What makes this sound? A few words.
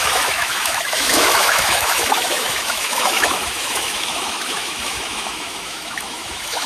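lake waves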